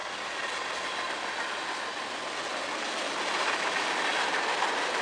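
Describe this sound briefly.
Freight train cars rolling steadily past on the rails.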